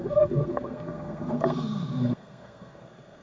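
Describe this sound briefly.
Scuba diver breathing through a regulator underwater: long bursts of exhaled bubbles, three of them, with quieter gaps between for the in-breaths.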